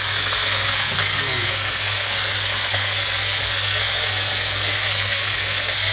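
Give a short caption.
Marinated chicken drumsticks deep-frying in hot oil in a wok: a steady sizzle with occasional small pops, over a low steady hum.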